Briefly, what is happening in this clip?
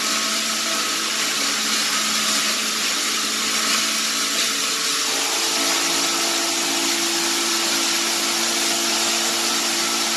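A 7.5 kW three-phase electric hammer mill with its blower running, grinding wood chips to fine sawdust through a 3 mm screen. It makes a loud, steady rushing whine with several humming tones that shift slightly in pitch a few times.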